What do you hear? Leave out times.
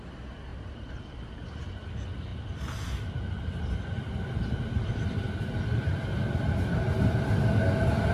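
JR 209 series electric train departing: its traction motors whine upward in pitch as it accelerates, and the running noise of the passing cars grows loud.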